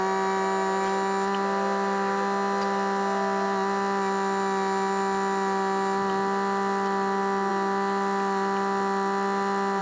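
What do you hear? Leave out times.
Compact tractor running at a steady speed, heard as an even pitched hum with overtones.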